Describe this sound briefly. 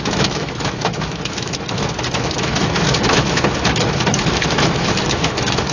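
Hail and heavy rain pelting a car's roof and windshield, heard from inside the car as a dense, steady clatter of small impacts.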